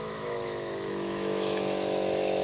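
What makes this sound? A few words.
knapsack sprayer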